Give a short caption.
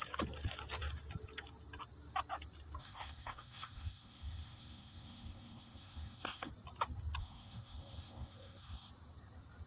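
Steady, high-pitched chorus of insects chirring without a break.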